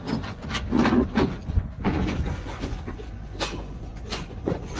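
Irregular knocks and clunks of a timber plank being handled on steel scaffold frames, with a couple of sharper knocks about a second in.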